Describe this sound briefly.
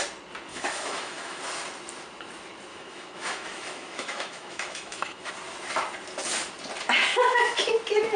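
Packing tape being pulled off a cardboard box and the box flaps opened: a run of short scrapes, rips and rustles of cardboard. A woman's voice murmurs briefly a few times in between.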